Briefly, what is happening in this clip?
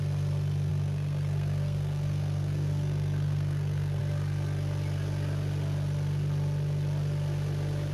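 The 520-SC Snow Chucker's engine running at a steady speed as the machine creeps along, heard from inside its cab. It is a loud, even drone with no change in pitch.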